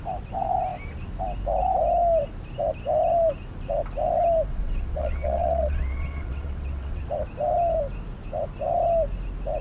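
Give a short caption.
Spotted doves cooing.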